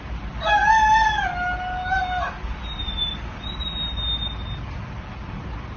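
A dog's long, rooster-like crowing howl of about two seconds: the pitch rises, then drops a step and holds before it stops. It is followed by two thin, high, whistle-like tones.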